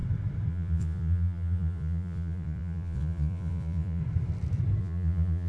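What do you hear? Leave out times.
Inside a moving car's cabin: a steady low rumble of engine and road noise while driving.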